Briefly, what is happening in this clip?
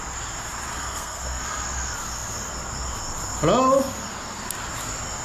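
Crickets chirping steadily in a night-time field.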